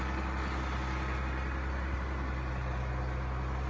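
Caterpillar 814 wheel dozer's diesel engine running steadily as the machine drives slowly over sand.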